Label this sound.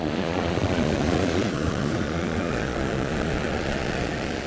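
ocean surf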